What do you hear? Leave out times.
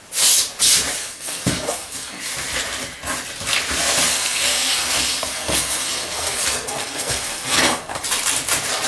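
Cardboard scraping and rustling as a boxed TV is slid out of a large corrugated shipping carton, with several sharp knocks and thuds of the boxes.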